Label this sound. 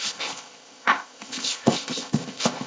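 hand on table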